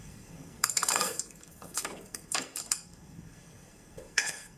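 Wooden spatula scraping and tapping against a wok as a thin chilli sauce is stirred, in a scattered run of short scrapes and knocks.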